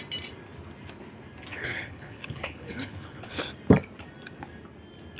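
Chewing food, with a few light clicks of cutlery against a plate; the sharpest click comes about four seconds in.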